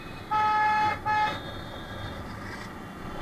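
A vehicle horn honks twice in traffic, a steady beep of about half a second followed at once by a short one, over steady road noise.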